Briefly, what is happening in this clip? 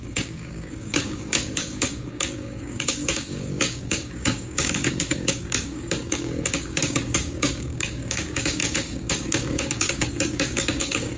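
Two Beyblade spinning tops whirring on the floor of a plastic stadium.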